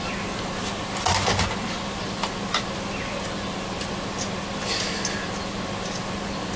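Scattered small clicks and taps of hook-clip test leads being handled and fitted onto transistor leads on a metal radio chassis, the sharpest click about a second in and a few fainter ones after.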